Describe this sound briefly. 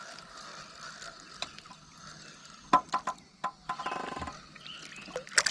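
Spinning rod and reel being worked while a lure is retrieved and a bluegill comes onto the line.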